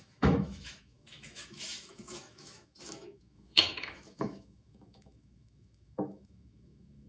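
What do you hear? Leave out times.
Workbench handling noises.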